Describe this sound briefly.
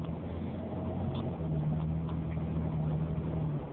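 Car engine and road noise heard from inside the cabin as the car pulls away from a stop and accelerates, a low steady hum that grows louder, with a few faint ticks.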